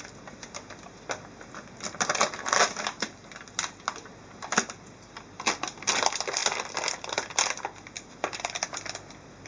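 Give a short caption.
A ferret rummaging among foil and plastic packaging on an electric stove top makes irregular runs of crinkling and sharp clicks.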